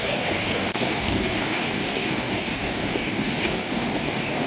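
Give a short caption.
Fast-flowing water rushing steadily down a narrow channel.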